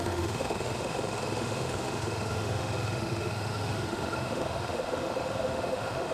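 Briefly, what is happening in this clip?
Bosch GST 8000 jigsaw sawing through a board of soft wood.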